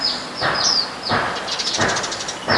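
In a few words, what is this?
puppy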